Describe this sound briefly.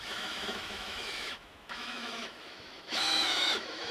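DeWalt cordless drill driving screws through a steel bracket into a wooden beam.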